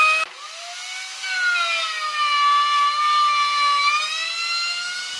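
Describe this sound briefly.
Electric plunge router cutting a circular groove in pine boards: a steady high-pitched motor whine whose pitch sags and recovers as the bit bites into the wood.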